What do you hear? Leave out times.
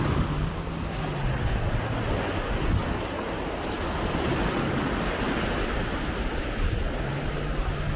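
Small waves breaking and washing up on the beach, a steady rush of surf.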